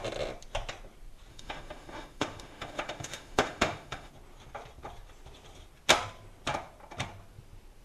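Irregular clicks and knocks from a sheet-metal fluorescent light fixture as a hand loosens the fastener holding its belly pan; the sharpest click comes about two-thirds of the way through.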